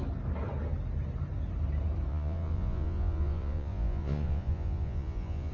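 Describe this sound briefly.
Heavy truck engines running with a steady low rumble as sugarcane trucks work through a sharp bend.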